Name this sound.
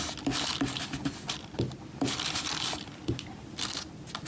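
ink blending tool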